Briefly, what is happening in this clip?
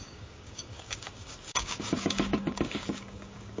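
Cleaver scraping the scales off a large Proma fish on a wooden chopping block: clusters of quick rasping strokes and knocks of the blade against the board, in bursts with short pauses between.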